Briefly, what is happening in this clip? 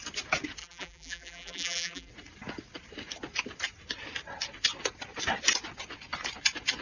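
Close-miked chewing and mouth sounds of people eating jianbing (thin Chinese pancake) rolls filled with vegetables: an irregular stream of soft, sharp crunches and clicks.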